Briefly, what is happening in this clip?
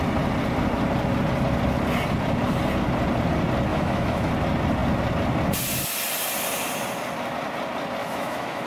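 Diesel engine of a Mack RD688S roll-off truck running loudly.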